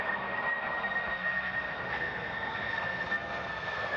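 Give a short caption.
Jet airliner passing by.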